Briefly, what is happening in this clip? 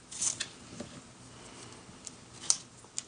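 Small plastic LEGO Technic parts being handled: irregular sharp clicks as pins and beams knock together and are pressed into place, with brief rustling as pieces are sorted through in a loose pile.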